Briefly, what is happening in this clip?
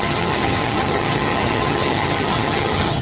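LG front-loading washing machine taking in water.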